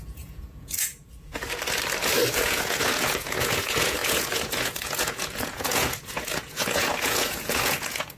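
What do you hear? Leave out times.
A plastic courier mailer torn open and its packaging handled: stop-start crinkling of plastic bags and paper, with a few sharp clicks.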